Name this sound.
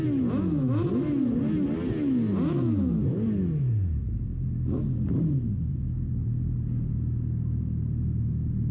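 motorcycle engine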